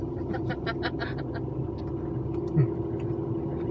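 Steady drone of a moving car heard from inside the cabin, engine and road noise. Short faint vocal sounds come through it in the first half.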